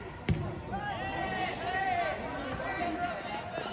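A football kicked once with a sharp thump about half a second in, followed by players shouting and calling to each other on the pitch.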